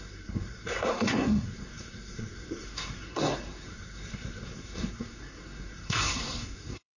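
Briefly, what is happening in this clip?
A utensil knocking and scraping against a cooking pot in four short bouts of clatter.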